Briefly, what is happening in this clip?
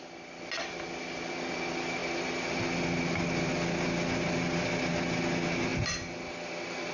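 A steady background hum from an appliance motor.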